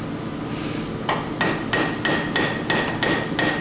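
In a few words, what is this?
hammer and chisel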